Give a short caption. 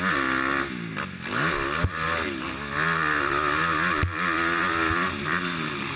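Honda CRF250 four-stroke single-cylinder motocross bike engine revving up and down as it is ridden hard round the track, heard close from the bike.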